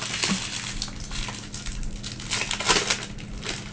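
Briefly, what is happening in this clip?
Trading-card pack wrappers crinkling and tearing as packs are ripped open and cards are handled, a continuous run of irregular rustles and crackles.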